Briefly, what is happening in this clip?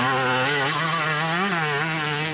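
Dirt bike engines revving up and down as enduro riders accelerate along a rough dirt track, one bike after another.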